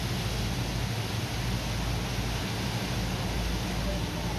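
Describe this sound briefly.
High-pressure water jets from hoses spraying onto a heap of sand, washing it into slurry: a steady rushing hiss. Underneath runs a steady low machine drone.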